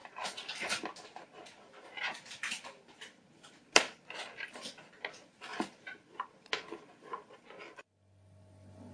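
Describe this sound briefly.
Irregular soft rustles, scratches and clicks as a Bengal cat plays with and chews at a charger cable. A few sharper clicks stand out.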